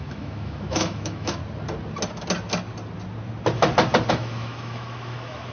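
Knuckles knocking on a front door: a loose string of knocks, then a fast run of five louder raps about four seconds in, over a steady low hum.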